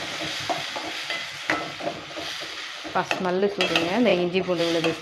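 A metal spoon stirs and scrapes an onion-tomato masala frying in oil in a stainless steel pan, clicking against the pan over a steady sizzle. A voice is heard over it in the second half.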